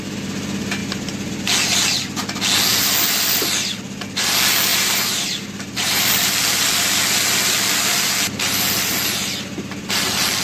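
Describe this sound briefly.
Handheld electric drill turning a cutter in the valve seat bores of a cylinder head.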